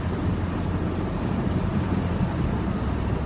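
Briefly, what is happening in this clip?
Steady engine and road rumble inside a moving car's cabin.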